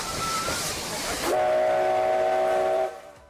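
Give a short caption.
Steam locomotive hissing loudly as it blows off steam.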